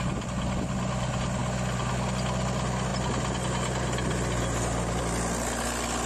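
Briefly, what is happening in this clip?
New Holland 82-85 crawler tractor's diesel engine running steadily, growing louder as the tractor drives toward and past close by.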